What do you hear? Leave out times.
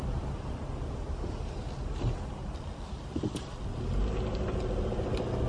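A car driving slowly, heard from inside the cabin: a steady low rumble of engine and road noise.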